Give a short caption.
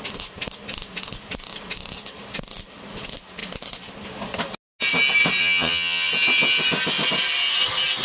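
Car body repair work: a fast, irregular run of metallic clicks and rattles.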